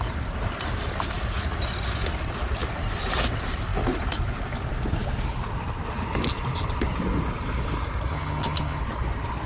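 Steady low outdoor rumble, with scattered small clicks and rattles as battery wires and clips are handled, and two sharp clicks about eight and a half seconds in.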